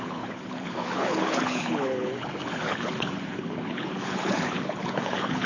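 Low steady engine hum under a wash of wind and water noise, with one short sharp click about three seconds in.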